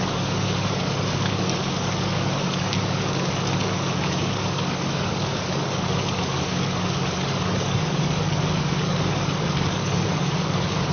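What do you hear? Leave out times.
Gentle steady rainfall, with low humming frequency tones under it that pulse in a fast even flutter and shift in pitch a couple of times.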